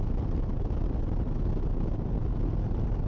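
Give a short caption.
Harley-Davidson Sport Glide's V-twin engine running steadily at highway cruising speed, mixed with wind rush on the handlebar-mounted camera's microphone.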